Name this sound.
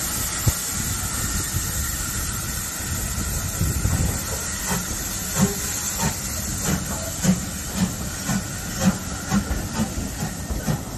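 steam train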